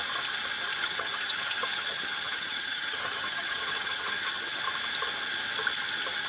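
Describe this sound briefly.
Kitchen faucet running steadily into a stainless steel sink, the stream splashing over hands and a pistol barrel being scrubbed with steel wool. A few faint clicks come through the water noise.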